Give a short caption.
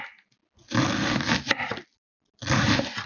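Chef's knife cutting a raw onion on a wooden cutting board: a few slow slicing strokes.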